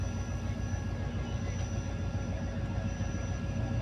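Diesel-electric locomotive pulling a passenger train away from a station: a deep, steady engine rumble with a steady high whine over it.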